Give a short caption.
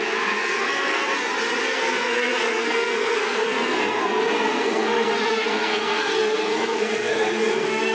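A pack of 600cc micro sprint cars racing, their high-revving motorcycle engines overlapping in a loud, wavering drone.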